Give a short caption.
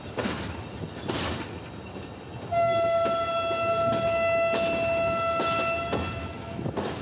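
A passenger train rolling along, heard from a coach window: a steady rumble with irregular wheel clacks over the rail joints.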